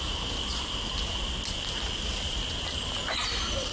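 Insects trilling in one steady high-pitched drone, with a few faint clicks and a short, louder scratchy sound a little over three seconds in.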